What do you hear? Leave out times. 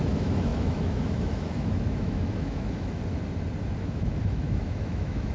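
Rough sea: waves breaking and washing over rocks along the shore, a steady rush of surf.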